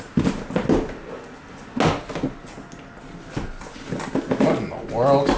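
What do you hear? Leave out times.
A cardboard shipping case being cut open and handled: scraping and tearing of cardboard and tape, with sharp knocks as the shrink-wrapped card boxes inside are moved and set down.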